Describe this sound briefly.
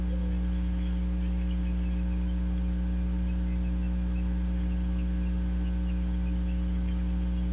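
Steady electrical mains hum, a stack of low tones from a security camera's audio pickup.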